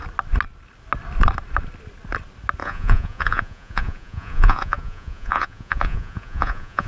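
Footsteps scuffing and crunching on a dry, dusty dirt trail at a walking pace, an irregular run of short steps, two or three a second.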